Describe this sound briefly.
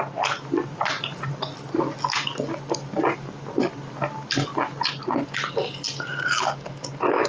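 Close-up chewing and mouth smacking while eating pork curry and rice.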